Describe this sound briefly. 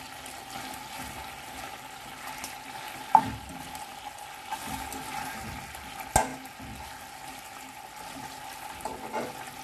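Chicken pieces frying with a steady sizzling hiss in the fat they are giving off, in a nonstick pan. A metal fork clinks and scrapes against the pan several times as the pieces are turned.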